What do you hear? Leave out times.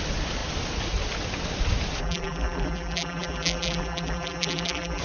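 Steady outdoor hiss with an uneven low rumble of wind on the microphone; no bird calls stand out.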